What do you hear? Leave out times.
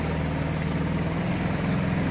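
Small tour boat's engine running steadily.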